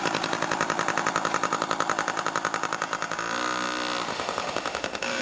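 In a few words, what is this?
dirt bike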